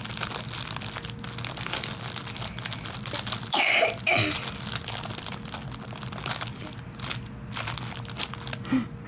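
Light crinkling and rustling as a sour candy is picked out, with a loud cough in two bursts about three and a half seconds in. A faint steady hum runs underneath.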